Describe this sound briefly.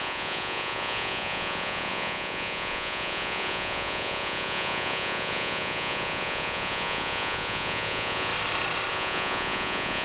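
Fully electric Peterson ASM automated swingblade sawmill cutting through a gum log: a steady sawing noise from the circular blade, with a faint motor hum beneath.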